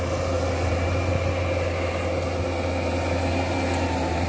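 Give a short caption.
Diesel engine of a Bobcat compact track loader running steadily at a constant speed close by.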